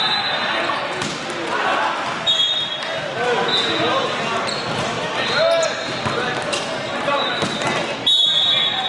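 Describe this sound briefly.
Indoor volleyball play in a busy hall: a volleyball being struck and landing, with sharp thuds scattered throughout, over a constant babble of players and spectators.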